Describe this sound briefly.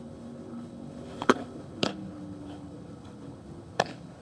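Softballs popping into leather gloves: about six short, sharp pops spread irregularly, over a faint steady hum that falls slightly in pitch.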